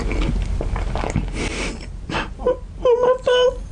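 A man's voice making several short, held hummed notes in the second half. Before that there is a soft noisy stretch with a few clicks.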